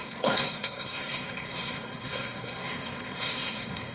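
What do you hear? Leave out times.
Hands mixing and kneading a damp gram-flour batter in a steel plate: faint soft rubbing and squishing.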